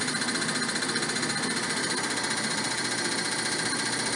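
ASNU injector tester bench firing a set of fuel injectors into glass measuring tubes, a steady rapid ticking buzz that keeps an even rhythm.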